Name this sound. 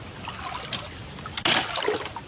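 water splashing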